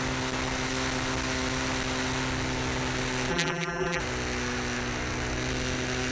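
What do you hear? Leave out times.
An Edge 540 RC aerobatic model plane's engine and propeller running, heard loud and close from a camera mounted on the airframe, with wind rush.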